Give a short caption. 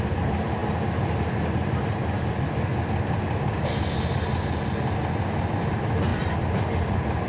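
Inside a 2011 NABI 40-SFW transit bus: its Cummins ISL9 diesel engine running with a steady low drone under road and cabin noise.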